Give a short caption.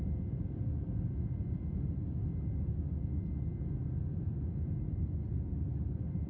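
Steady rumble of an Airbus A320's jet engines and rushing air, heard inside the passenger cabin during the climb after takeoff, with faint steady whining tones above the drone.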